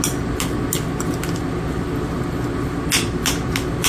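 A metal spoon clinking and scraping against a bowl as mashed potatoes with cheese are stirred: a few light clicks near the start, then a quicker run of clicks about three seconds in. Underneath is the steady hum of an air conditioner running.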